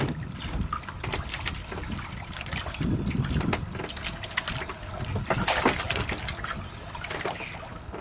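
Sea water lapping and slapping against a small fishing boat, with wind buffeting the microphone as an uneven low rumble and scattered small knocks and clicks.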